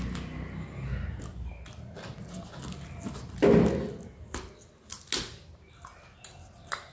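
Close-up eating sounds: rice being chewed with wet mouth clicks and smacks, and fingers mixing rice and dal on a steel plate. The loudest smack comes about three and a half seconds in, with a few sharp clicks after it.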